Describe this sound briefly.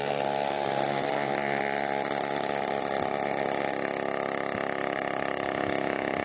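Two-stroke chainsaw engine driving a home-built chopper scooter, running continuously with its pitch rising and falling as the throttle changes.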